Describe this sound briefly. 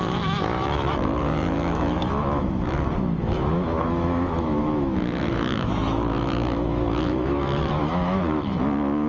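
Motocross bike engine heard from the rider's helmet camera, revving hard with its pitch rising and falling again and again as the throttle opens and closes and the gears change.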